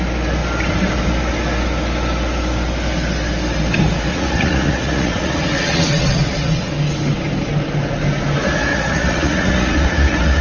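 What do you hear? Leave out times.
Car driving along a wet road, its engine and tyres making a steady low rumble.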